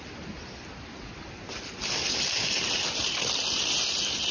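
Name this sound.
rustling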